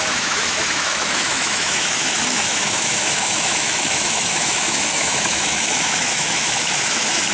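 Small creek running over a rocky cascade: a steady rush of water.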